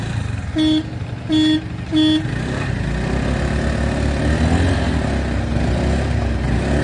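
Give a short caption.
Two 110 cc Honda scooters, an Activa 4G and an Aviator, running.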